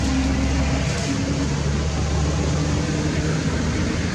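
A steady low engine rumble, as from a motor vehicle running, with a hum that shifts in pitch a couple of times.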